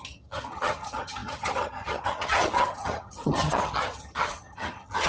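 Pit bulls panting hard in quick, uneven breaths while biting and tugging at a hanging tyre, worn out from the play.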